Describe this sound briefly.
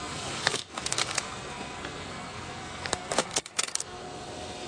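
Car engine running slowly as its tyre rolls over objects on asphalt.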